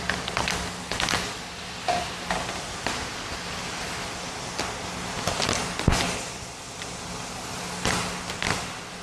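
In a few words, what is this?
clatter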